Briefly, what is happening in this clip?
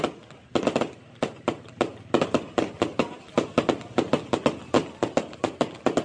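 Aerial fireworks bursting: a few scattered bangs.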